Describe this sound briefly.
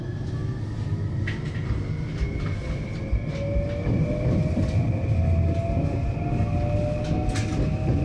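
JR West 521 series electric multiple unit pulling away from a station, heard from inside the front car.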